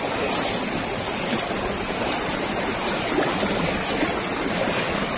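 Shallow stream rushing steadily over rocks and stones.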